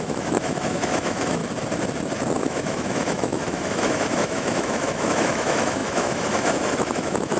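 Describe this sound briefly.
Ocean surf breaking and washing up the shore: a steady rushing noise that stays even throughout.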